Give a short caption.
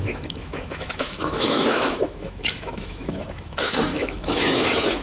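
Noodles being slurped from chopsticks in a few long, loud sucking slurps, with chewing and small mouth clicks between them.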